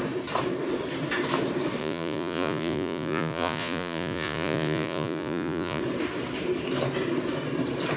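Milk squirting from a cow's teats into a bucket of frothy milk during hand milking, heard as short irregular spurts over a steady low rumbling noise.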